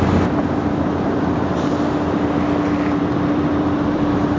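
City street traffic noise with a car passing, under a steady hum.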